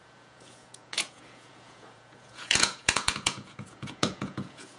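Hands handling clear plastic stamps and card stock on a craft table. There are a couple of light clicks about a second in, then a quick cluster of clicks and rustles in the middle.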